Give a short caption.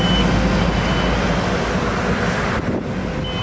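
Diesel engines of asphalt paving machinery (road paver, feeder and rollers) running steadily under load.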